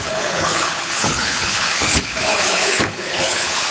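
Several 1/10-scale electric 4WD off-road RC buggies racing. Their motors whine up and down in pitch over a steady hiss of tyres, with four sharp knocks of cars hitting the track.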